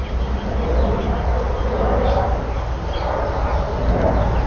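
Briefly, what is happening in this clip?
Small birdbath fountain jet splashing steadily into its water bowl over a low rumble, with faint, scattered bird chirps in the background.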